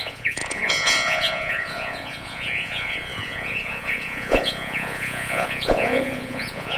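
Many caged songbirds, chiefly white-rumped shamas (murai batu), singing and chirping over one another, with a steady held whistle-like note for about a second near the start. Voices murmur underneath.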